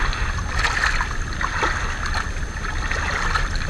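Shallow water washing and trickling over shoreline rocks, a low steady hiss.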